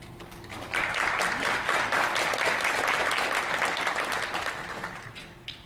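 Audience applauding: a patter of many hand claps that starts about a second in and dies away after about four seconds.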